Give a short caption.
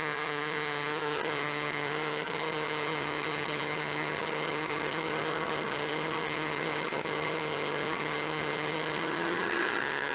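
Electric motor of an Easy Star RC plane whining under power, picked up by the onboard camera. The pitch rises quickly as it spools up for launch.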